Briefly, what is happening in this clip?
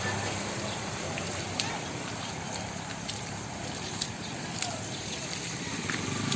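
Motor scooter engines running at low speed as scooters ride slowly through floodwater, getting louder as one passes, with people's voices in the background.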